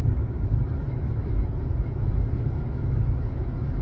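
A car's road and engine noise heard from inside the cabin while driving at highway speed: a steady low rumble.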